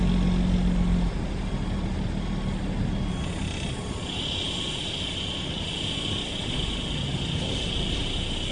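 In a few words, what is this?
bus engine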